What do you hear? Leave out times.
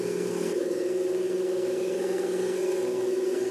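Toyota 1JZ-GTE turbocharged straight-six, swapped into a BMW E46, idling steadily just after being started.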